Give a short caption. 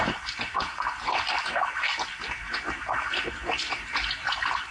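Hollow plastic ball-pit balls clattering and knocking against each other and the plastic pool as a dog moves among them.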